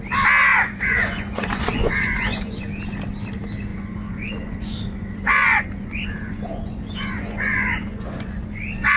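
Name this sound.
crow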